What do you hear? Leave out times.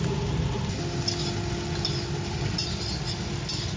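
Soya chunks coated in egg marinade sizzling as they fry in oil in a steel kadai.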